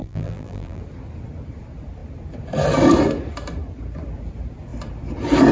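Two short scraping rubs on a wooden axe-handle blank, about three seconds apart, as it is marked out with a pencil and caliper.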